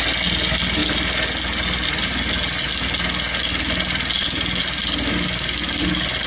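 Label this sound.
sewing machine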